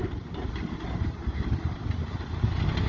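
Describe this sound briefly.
John Deere tractor's diesel engine running under load as it pulls a disc plough.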